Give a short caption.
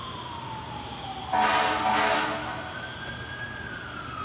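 Emergency vehicle siren wailing.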